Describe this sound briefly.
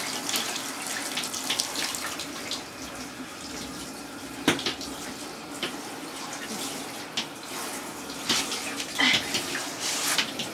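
Water spraying steadily from a handheld shower head onto a cat and the plastic shower tray, with a few short sharp knocks along the way.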